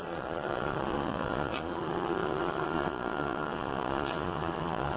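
Tractor engine running steadily while driving, with a couple of faint clicks.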